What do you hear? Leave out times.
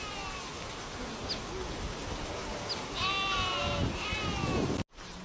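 Rain falling steadily.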